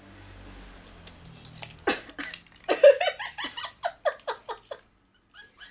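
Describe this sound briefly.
Crisps rustling in a crisps canister as they are pulled out.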